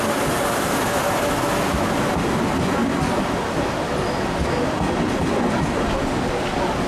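KTX-Sancheon high-speed train moving along the platform: a steady rolling rumble with irregular clacks of the wheels over the rail joints.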